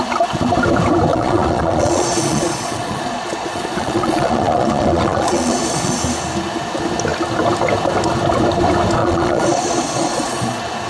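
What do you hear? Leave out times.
Scuba diver breathing through a regulator underwater: a short hiss on each inhale.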